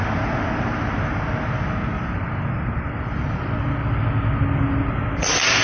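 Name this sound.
slingshot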